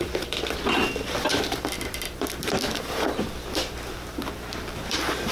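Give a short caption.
Metal blade scraping and picking at the leather heel seat of a boot sole: irregular scratches and clicks, with the boot being handled between strokes.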